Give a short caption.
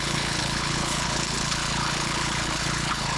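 Yanmar MT3e mini tiller's small engine running steadily under load while its rotating tines churn dry soil.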